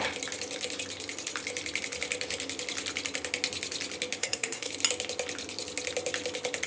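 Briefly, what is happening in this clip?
Fork whisking two raw eggs in a stainless-steel bowl: a fast, even clicking of the tines against the metal with a wet slosh of egg, and a faint steady ring from the bowl.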